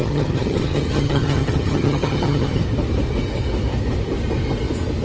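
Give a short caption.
Freight train cars rolling steadily past on the rails: a continuous low rumble with the clatter of steel wheels over rail joints and the crossing.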